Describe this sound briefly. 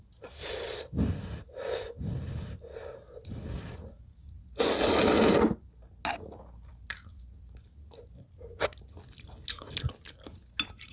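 Close-miked eating of instant ramen noodles with soft tofu: slurping.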